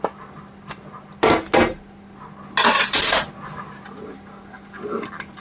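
Small hard objects clinking against a hard surface: two sharp clinks, then a quick cluster of clatter about a second later, over a faint steady hum.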